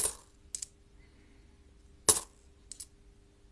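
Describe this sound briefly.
Australian cupronickel 5-cent coins clinking against each other as they are handled one at a time from a small stack.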